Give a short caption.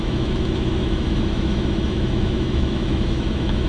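Steady engine hum and road noise of a car being driven, heard from inside the cabin.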